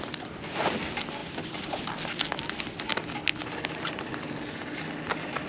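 Stiff sail-cover canvas rustling and crinkling as it is handled, with many small sharp clicks and scrapes.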